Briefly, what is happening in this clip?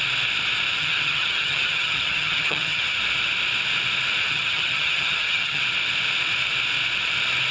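Steady rushing noise of a Sikorsky HH-60 Pave Hawk helicopter in flight, its twin turboshaft engines and rotor blended with airflow over a microphone mounted outside the airframe, with a faint steady whine underneath.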